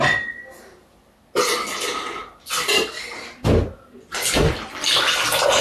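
Liquid free-poured from a bottle into a stainless steel cocktail shaker tin, splashing in several spells and running longer near the end. There is a metallic clink of the tin at the very start, and two thumps come around the middle as the bottle is handled.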